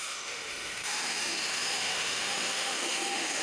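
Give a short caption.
Electric angle grinder grinding the steel of a leaf-spring machete blade.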